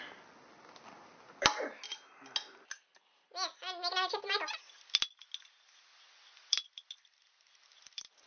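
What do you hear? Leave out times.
Cheap hand-held hole punch being squeezed through the thin metal wall of a cat food can, giving a string of irregular sharp clicks and snaps.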